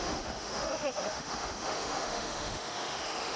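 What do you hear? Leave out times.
Snow tube being towed along the snow by a tube-tow lift: a steady rushing noise, over which long whistling tones slowly glide up and down in pitch.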